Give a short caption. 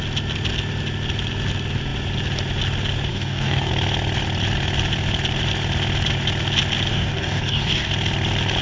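Motorcycle engine running steadily during a ride.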